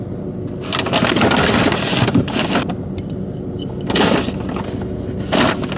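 Paper shopping bag rustling and crinkling as items are packed back into it, in several bursts: two long ones in the first half, then two short ones.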